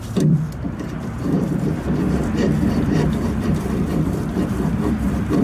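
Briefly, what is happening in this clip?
Small metal parts and a hand tool clinking and rattling against a steel steering-column drop bracket as it is fitted and fastened by hand. Under a low rumble of handling there are a few sharp clinks.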